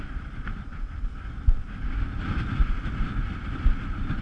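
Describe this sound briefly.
Strong wind buffeting the microphone.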